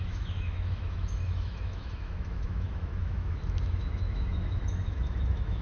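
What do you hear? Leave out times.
Wild songbirds chirping now and then.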